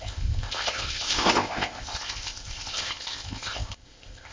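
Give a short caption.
Water from a garden hose running and splashing onto skinned goat carcasses in a large aluminium cooking pot as they are rinsed by hand.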